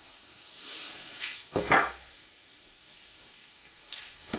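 A solid knock on a wooden workbench about one and a half seconds in and a lighter knock near the end, as a butane soldering iron and tools are set down, over a faint steady high hiss.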